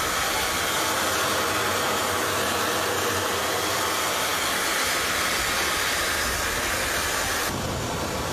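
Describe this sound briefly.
Steady, loud aircraft noise on an airfield: a continuous roar and hiss of running engines or power units.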